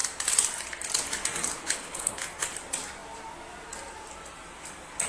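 Scissors snipping through the plastic tip of a piping bag: a quick run of small, faint clicks and snips that stops about three seconds in.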